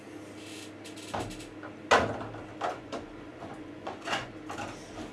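Light clicks, taps and knocks from trading cards and card packs being handled and set down on a table, the sharpest knock about two seconds in.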